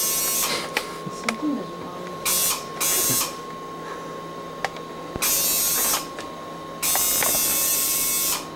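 Small camcorder zoom motor whirring in several short bursts that start and stop abruptly, the longest near the end, over a steady faint high tone.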